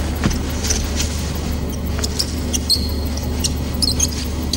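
Low steady background hum with scattered faint light clicks and ticks, and one brief high squeak near the middle.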